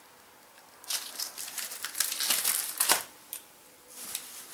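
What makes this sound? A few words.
plastic wrap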